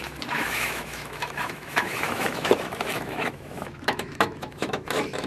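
Sail cloth and lines rustling and scraping as they are handled at the mizzen mast. About three and a half seconds in this gives way to a run of light clicks and knocks.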